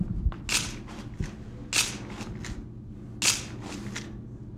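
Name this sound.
camera shutter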